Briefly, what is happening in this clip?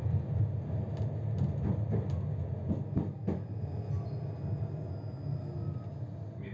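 Moving tram heard from inside.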